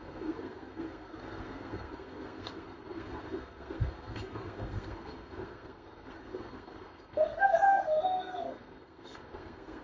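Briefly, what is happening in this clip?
Close-up eating sounds of a person eating rice and fish by hand: chewing, with many small wet mouth clicks and smacks, over a steady background hum.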